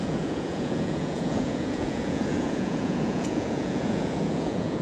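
Ocean surf washing up a sandy beach, a steady unbroken rush, mixed with wind on the microphone.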